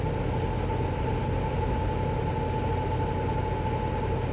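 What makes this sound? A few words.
engine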